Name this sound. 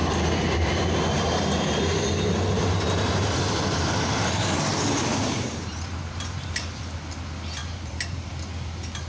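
tram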